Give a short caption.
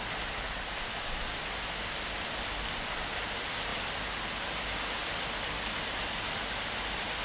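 Heavy torrential rain pelting a palm-thatch roof, with water streaming and dripping off the frond edges in a steady, dense hiss.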